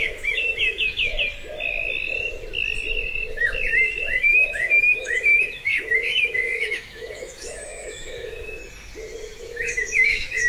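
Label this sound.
bird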